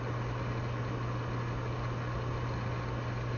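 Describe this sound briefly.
Steady low hum with a constant hiss behind it, unchanging throughout: background noise of the recording room and microphone.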